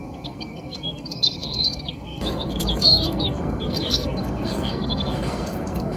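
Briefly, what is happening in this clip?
Small finches chirping and twittering over and over, short high calls and quick gliding notes.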